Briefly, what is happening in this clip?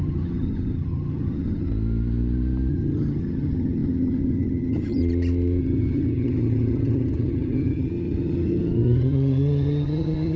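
Kawasaki Z750R's inline-four motorcycle engine idling steadily.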